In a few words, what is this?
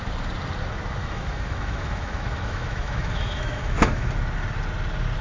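car door latch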